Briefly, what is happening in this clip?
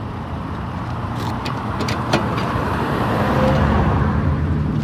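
Metal clicks and clinks of a four-way lug wrench on a wheel's lug nuts as the wheel is put back on.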